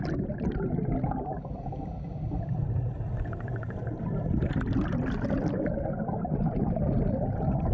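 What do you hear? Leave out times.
Scuba diver breathing through a regulator underwater.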